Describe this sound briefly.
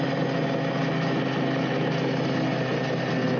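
Petrol cut-off saw (disc cutter) cutting a concrete panel. It runs at lower revs.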